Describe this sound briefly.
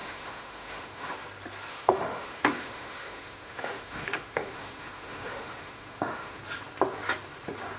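Cubed boneless chicken and chopped onion sizzling in oil in a wok, a steady hiss.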